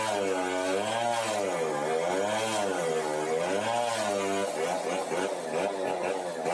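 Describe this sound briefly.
Sawmill's drive engine running steadily.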